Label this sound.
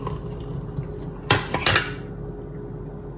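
liquid pouring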